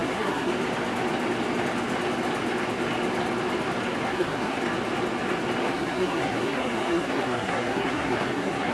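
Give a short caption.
1978 GE Dual Wave microwave oven running: a steady electrical hum with a whirring noise underneath, unchanging throughout.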